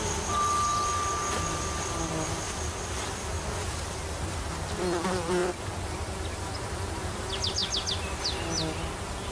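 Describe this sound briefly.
Insects buzzing steadily around resting lions.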